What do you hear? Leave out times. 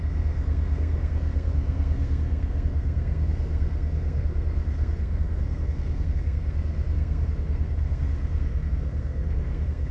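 A diesel engine idling with a steady low rumble, heard from inside a vehicle cab.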